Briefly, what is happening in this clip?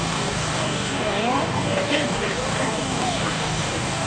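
Power tool running steadily as it cuts into a block of ice, under the chatter of a surrounding crowd.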